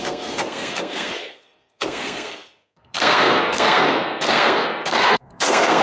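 AR-15 rifle fired rapidly in semi-automatic. First comes a quick string of lighter shots; after a short break come louder shots, about one and a half a second, each with a long fading tail.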